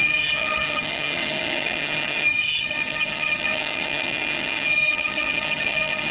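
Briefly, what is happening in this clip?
CNC router spindle running with a steady high whine while a V-bit carves into a hardwood board.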